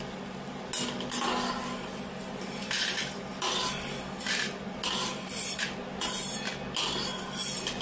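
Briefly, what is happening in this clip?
A metal spoon scrapes and clinks irregularly against an aluminium kadhai and a steel plate as fried lentil dumplings are scooped out of hot mustard oil.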